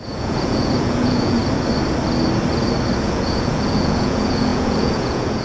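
Night ambience of crickets chirping in a steady, repeating pulse over a soft background hiss, fading in just after the start.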